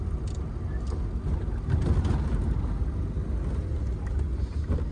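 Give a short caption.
Maruti 800's small three-cylinder petrol engine and road noise heard from inside the cabin while driving, a deep steady rumble with a few brief knocks as the car goes over the rough road.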